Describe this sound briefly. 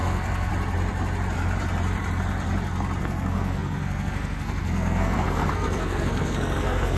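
Diesel engine of heavy earthmoving machinery running steadily.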